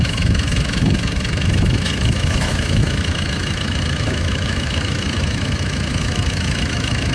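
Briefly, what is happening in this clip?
An engine idling steadily.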